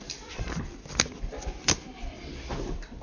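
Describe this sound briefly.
Cardboard box being handled.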